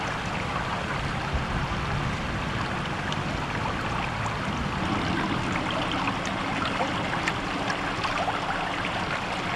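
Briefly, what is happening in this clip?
Shallow floodwater running steadily over a muddy bank into a bamboo-fenced fish trap pool, with scattered short ticks through the flow.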